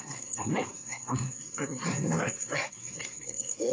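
Two dogs fighting, with short growls and barks coming in quick, irregular bursts.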